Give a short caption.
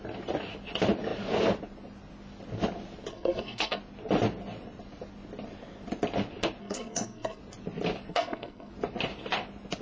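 Plastic boxes and cable plugs being handled on a table: irregular clicks, knocks and light rattles as network cables are unplugged from the buzzer boxes and the boxes are pushed together, with a few louder knocks.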